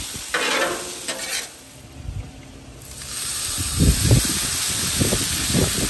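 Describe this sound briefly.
Diced potatoes frying on a Blackstone griddle's flat steel top, sizzling steadily, with a metal spatula repeatedly scraping and clattering as the potatoes are turned.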